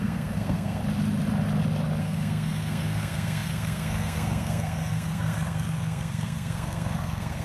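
AH-64 Apache attack helicopter flying overhead on approach: a steady, low, pulsing beat from its four-blade main rotor over a continuous engine and rotor noise.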